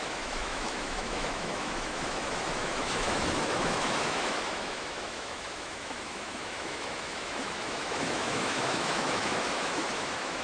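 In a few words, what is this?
ocean waves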